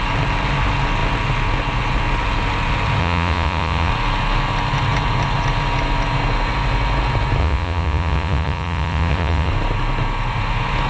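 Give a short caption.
Gyroplane's engine and pusher propeller running steadily in flight, heard from the open cockpit.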